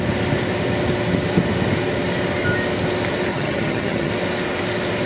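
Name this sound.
engine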